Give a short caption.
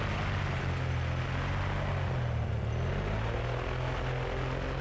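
Tandem paramotor trike's engine and pusher propeller running at low power on the ground, with a steady rush of propeller wash.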